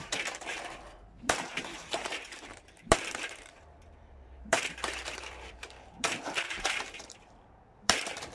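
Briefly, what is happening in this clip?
A stand fan being smashed.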